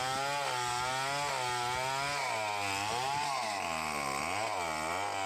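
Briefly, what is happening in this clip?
Stihl 070 chainsaw cutting lengthwise along a log under load.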